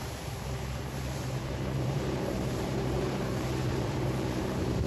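Motorboat engine running steadily under way, with water rushing along the hull and wind on the microphone.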